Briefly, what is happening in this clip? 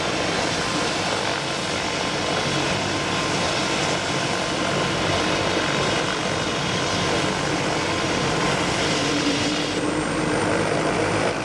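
Airbus AS350 Écureuil helicopter running on the ground with its main rotor turning: a steady turbine whine and rotor noise.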